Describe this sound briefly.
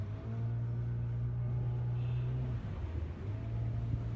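Motorboat engine running steadily under way, with wind buffeting the microphone.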